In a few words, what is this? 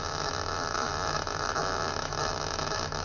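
MIG welder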